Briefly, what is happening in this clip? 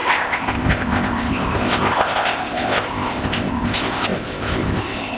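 Lovol wheel loader's bucket crushing a brick and corrugated-iron shack: irregular crashing and cracking of breaking walls and sheet metal over the machine's steady low diesel engine hum.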